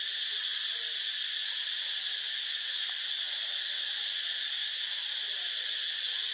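Steady insect chorus in the surrounding forest: an unbroken, high-pitched drone at an even level.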